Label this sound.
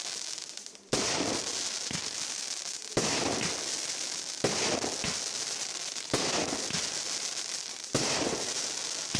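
fireworks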